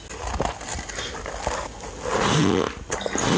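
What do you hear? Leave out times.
Biting and chewing a chunk of soft white ice: crisp, uneven crunching.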